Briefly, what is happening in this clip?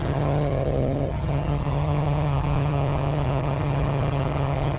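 KTM 690 SMC R's LC4 single-cylinder engine, heard onboard. It revs up and drops back again and again.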